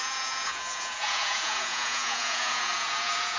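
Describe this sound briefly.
Small electric motors and cable winches of a radio-controlled Doepke Unit model cable backhoe whining steadily as it dumps its bucket and swings the boom.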